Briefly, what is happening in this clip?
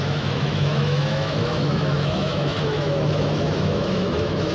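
Several motorcycle engines at racing speed, their pitches swooping up and down as the riders rev and shift, overlapping one another throughout, over a steady hiss.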